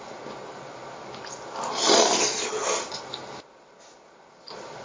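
Close-up eating sounds of a man eating beef stew: faint mouth clicks, then a loud noisy rush lasting about a second, about two seconds in.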